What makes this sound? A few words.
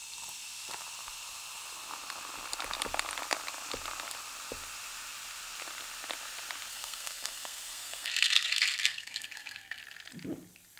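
cola pour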